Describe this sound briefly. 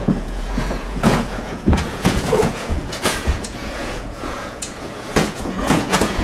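Boxing gloves landing and feet stomping on the floor during sparring: irregular thuds and slaps, some in quick clusters, in a small room.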